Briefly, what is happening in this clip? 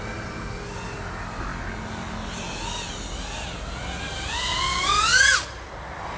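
Whine of a GEPRC Cinelog 35 FPV drone's motors and propellers, its pitch sliding up and down as the throttle is worked.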